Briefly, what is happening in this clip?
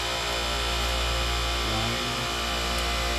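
Centralized refrigeration rack system running: a steady low machine hum with many even tones layered over it.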